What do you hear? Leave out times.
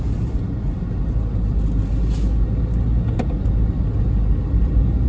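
Car road noise heard from inside the cabin while driving: a steady low rumble of engine and tyres that swells and eases a little at times.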